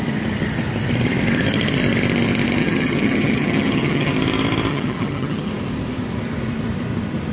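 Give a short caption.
Road traffic.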